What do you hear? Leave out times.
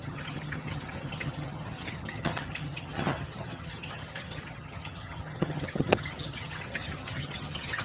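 Anchovy omelette frying in hot oil in a pan, with faint sizzling and crackling.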